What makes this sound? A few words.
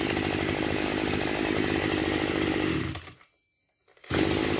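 brush cutter engine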